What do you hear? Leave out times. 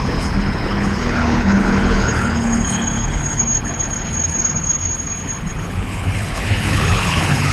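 City street traffic: a steady rumble of passing cars and other motor vehicles, with a few brief high-pitched tones over it.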